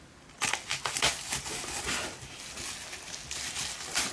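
Scissors cutting through plastic bubble wrap: a few quick snips about half a second in, then the wrap crinkling as it is handled, with one more sharp click near the end.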